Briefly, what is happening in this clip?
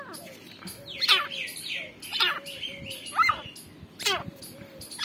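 Grey francolins calling.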